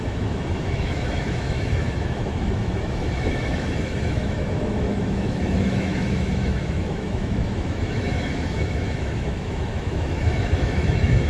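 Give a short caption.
Passenger coaches of a PKP Intercity train rolling past on the station track: a steady rumble of wheels on rail.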